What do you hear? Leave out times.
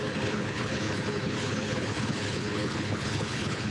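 Loaded coal train's cars rolling past close by: a steady, loud rumble of steel wheels on the rails with a constant low hum.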